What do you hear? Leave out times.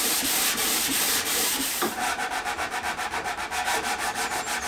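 Sandpaper rubbed by hand over a wooden surface in quick back-and-forth strokes.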